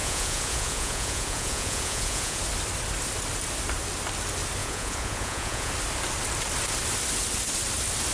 Fangyuan Township, Changhua County - The sound of the wind
The sound of the wind, Zoom H6
Changhua County, Taiwan, 4 January, 14:45